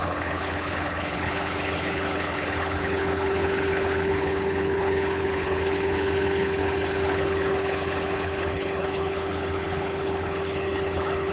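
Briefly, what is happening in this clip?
Engine of a remote-controlled House-Tug tracked mobile-home mover running steadily.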